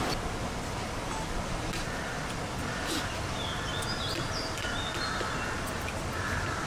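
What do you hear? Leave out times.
Steady street traffic noise, with a few sharp clicks and short high chirps scattered through it.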